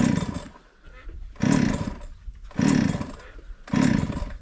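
Power driver driving large screws into timber, run in four short bursts about a second apart.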